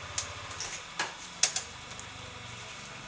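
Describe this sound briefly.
Roadside stall ambience: a steady low hum like an idling engine.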